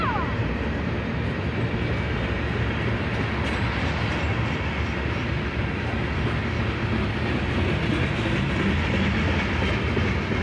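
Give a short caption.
Freight cars of a Norfolk Southern mixed freight train rolling past close by, a loud steady rumble of wheels on rail.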